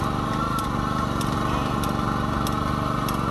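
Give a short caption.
Japanese-made ride-on rice transplanter running steadily as it works across the paddy.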